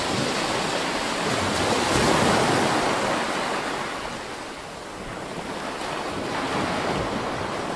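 Small waves washing up onto a sandy beach: a steady hiss of surf that swells and ebbs twice.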